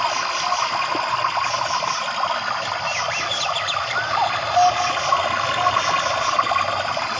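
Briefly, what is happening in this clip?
Built-in nature soundtrack of a lighted motion waterfall picture: flowing water with many short chirps and a steady cricket-like trill over it, played through the picture's small speaker.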